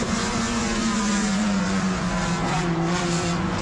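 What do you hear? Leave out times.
A tuner-class race car's four-cylinder engine, heard from inside its cabin at racing speed. The engine note falls and rises again a few times, easing off into the turns and pulling back up down the straights, over steady tyre and road noise.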